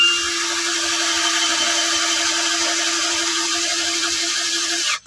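Electric hand drill driving a screw into a wooden board; the motor runs at a steady pitch for about five seconds and then stops abruptly.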